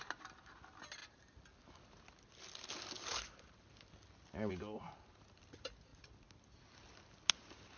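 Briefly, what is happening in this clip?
Small campfire of sticks crackling with scattered light ticks and snaps, along with soft clinks and rustles as a metal cooking pot and its lid are handled.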